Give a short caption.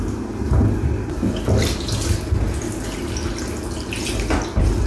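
Kitchen tap running into a stainless steel sink while plantains are washed under it, with knocks of the fruit being handled.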